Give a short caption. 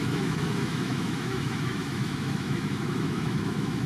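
Steady low rumble with a fainter hiss above it and no distinct events.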